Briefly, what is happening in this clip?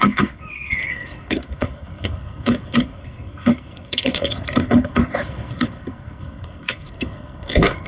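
Tufted titmouse pecking and cracking seeds in a tray feeder close to the microphone: sharp, irregular taps and crunches with the rustle of loose seed.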